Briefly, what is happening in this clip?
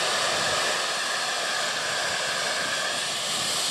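Boiler blowdown on a 1.5-scale live steam locomotive: steam and water blasting out of the opened blowdown valve on the mudring, emptying the boiler at under 40 psi. It starts suddenly as the valve opens and goes on as a loud, steady hiss with a wavering tone in it.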